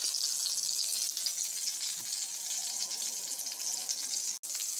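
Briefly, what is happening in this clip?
Steady hissing from kitchen cooking, with a few light clicks and knocks of a utensil against the pot.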